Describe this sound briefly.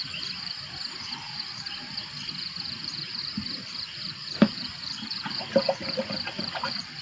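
A steady chorus of chirping insects pulsing evenly, with a few knocks and clatters from a plastic pesticide bottle and knapsack sprayer tank being handled.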